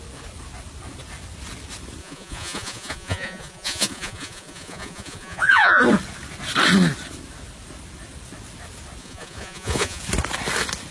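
Husky puppy giving two short yelping cries about a second apart, each sliding down in pitch.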